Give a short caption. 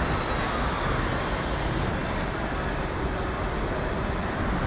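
Loud, steady noise of a boat factory floor, an even rush of machinery and moving air, with a few faint high ticks.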